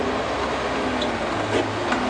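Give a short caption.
Large tractor with a push blade running under steady load as it climbs and packs a haylage pile: a continuous engine sound with a slowly wavering pitch, over a dense rushing noise.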